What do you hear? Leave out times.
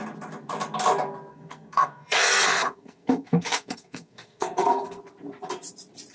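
Handling sounds at a metal lathe: clicks and knocks of steel parts and tools, broken by several stretches of steady noise.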